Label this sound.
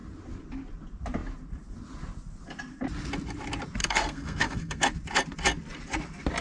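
hand tools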